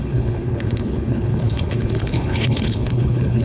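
Clear plastic wrap on a new spin-on oil filter crinkling as it is turned in the hand, with a cluster of crackles about one and a half to two and a half seconds in, over a steady low hum.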